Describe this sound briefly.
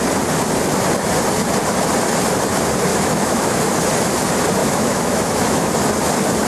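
A small creek in flood after heavy rain: swollen, muddy water rushing and churning over a plank in a steady rush of noise.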